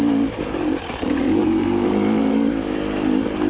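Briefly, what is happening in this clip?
300 cc two-stroke enduro motorcycle being ridden hard, its engine revving up and down with the throttle.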